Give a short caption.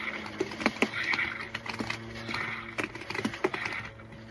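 Rapid scratchy clicking and rattling in two long stretches, from a pipe cleaner being worked through a blocked sunroof drain tube, loosening a build-up of crud. A faint steady hum runs under the later part.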